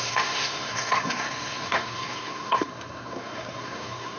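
Wooden spatula stirring thick egg curry gravy in a stainless-steel pan, knocking against the pan four times over a soft sizzle; the stirring stops about three seconds in.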